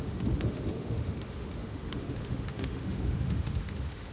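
Heavy rain falling, a dense low rumbling wash with many scattered sharp taps of individual drops.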